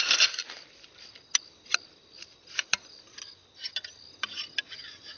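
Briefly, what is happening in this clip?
Tent being pitched.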